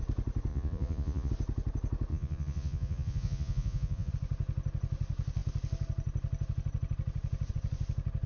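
Kawasaki utility vehicle's engine idling close by, a fast, even pulsing, with dry hay rustling as it is pulled off the bale.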